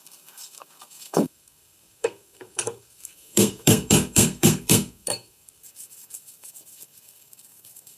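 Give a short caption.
Small metal speedometer parts being worked by hand on a bench.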